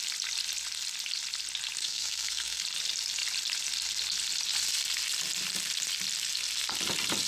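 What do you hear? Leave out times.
Chopped garlic and onions sizzling and crackling in hot oil in a metal frying pan, stirred with a wooden spatula that knocks against the pan now and then.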